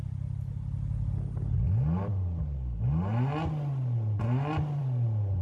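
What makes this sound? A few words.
car exhaust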